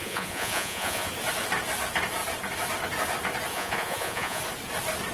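Paneer pepper fry sizzling in a pan over a high gas flame, a steady loud hiss, with a ladle and spatula clinking and scraping against the pan in quick repeated strokes as it is stirred.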